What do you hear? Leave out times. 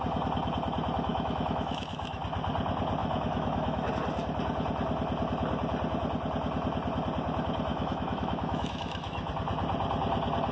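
Engine running steadily at an even speed.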